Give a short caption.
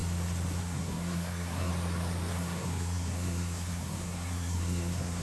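Car ferry's diesel engine droning steadily while underway: a constant low hum with a steady rushing noise over it.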